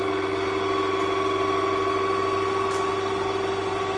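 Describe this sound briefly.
Ecovacs Deebot robot vacuum running with a steady motor hum while it reverses into its docking station.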